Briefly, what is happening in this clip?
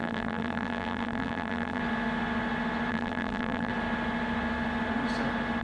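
Mori Seiki TL-40 CNC lathe running with a steady hum: a constant low tone and a higher, thin whine over an even machine noise.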